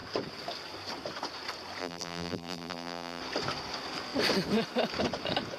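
Wind buffeting the microphone and choppy water slapping against the hull of a small boat under way, with a steady high whine throughout and a louder spell of splashing a little past the middle.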